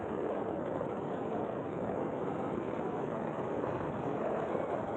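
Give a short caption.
Steady, loud wind rush buffeting the phone's microphone as it is held out of a vehicle moving at speed, mixed with road noise.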